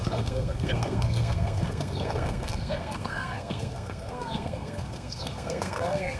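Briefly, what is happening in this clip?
Hoofbeats of a horse cantering and jumping on sand arena footing, over indistinct voices and a low steady hum.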